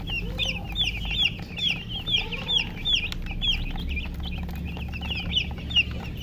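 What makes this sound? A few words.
chick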